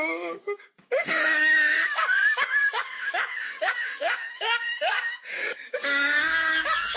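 Loud, hearty laughter in rapid repeated bursts, broken by a short pause about a second in, with a high-pitched squeal near the end.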